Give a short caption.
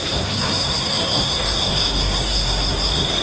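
Crickets and other night insects chirring steadily at several pitches, one with a fast pulsing trill.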